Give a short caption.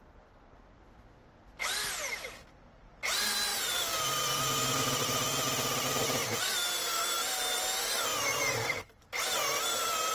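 Milwaukee M18 Fuel dual-battery brushless chainsaw (2827-22) cutting hardwood at full power with its stock .325 semi-chisel chain. After a short burst, the motor whine runs loud and sags in pitch as the chain loads up in the wood.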